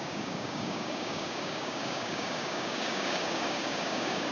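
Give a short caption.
Ocean surf breaking and washing over shore rocks, a steady rush of foaming water.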